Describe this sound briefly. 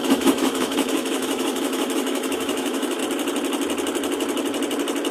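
Home sewing machine stitching fast and steadily in a wide zigzag stitch, free-motion, with the needle hammering rapidly and evenly.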